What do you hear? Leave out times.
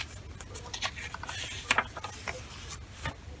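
Pages of a handmade junk journal being turned and pressed flat by hand: a few short paper rustles and soft taps.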